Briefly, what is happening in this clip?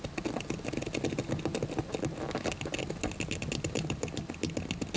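Hobby-knife blade cutting and scraping into a wine cork.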